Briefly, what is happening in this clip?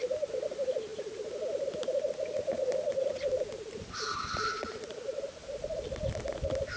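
Male black grouse displaying at a lek, bubbling (rookooing) in a continuous low, dove-like warble.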